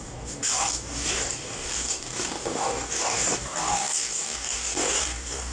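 Bubble wrap and plastic packaging crinkling and rustling as it is handled and pulled away from a cardboard box, in irregular bursts, the loudest about half a second in. A steady low hum sits underneath.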